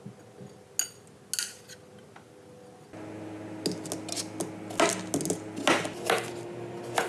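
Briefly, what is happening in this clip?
A steady hum.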